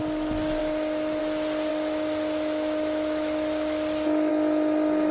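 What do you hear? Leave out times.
Portable water pump running with a steady motor whine as it pumps collected rainwater out to a garden hose.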